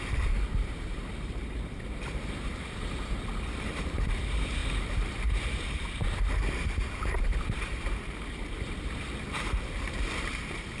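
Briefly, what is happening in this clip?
Water rushing and splashing along the hulls of a small Hobie Wave catamaran under sail, with gusty wind buffeting the microphone. Short knocks come now and then.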